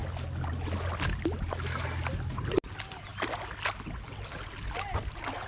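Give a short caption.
Kayak paddling: the paddle blades dip and splash in the water in a run of short, uneven strokes with drips between them.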